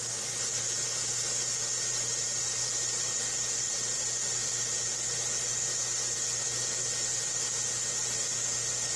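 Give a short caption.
A steady mechanical drone: a low hum under a strong high hiss, with a faint steady whistling tone, unchanging.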